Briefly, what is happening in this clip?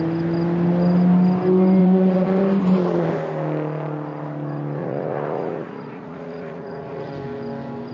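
Cars lapping a race track: engine notes rising under throttle and dropping at gear changes and lifts, with more than one car heard at once.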